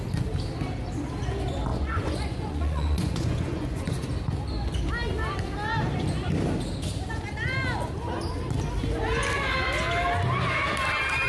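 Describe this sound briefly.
Outdoor volleyball play.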